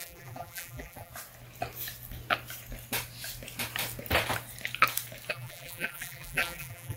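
A dog licking a person's bare toes: an irregular run of faint wet tongue smacks and mouth clicks, busiest in the middle, over a faint steady low hum.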